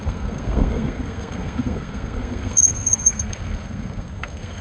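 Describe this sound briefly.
Mountain bike ridden at cycling speed.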